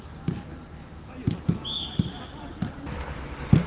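Footballs being kicked on a grass pitch during a passing drill: a series of short, dull thuds, about seven in four seconds at irregular spacing. A brief high chirp sounds about halfway through.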